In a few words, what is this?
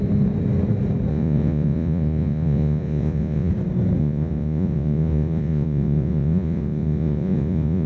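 motorcycle engine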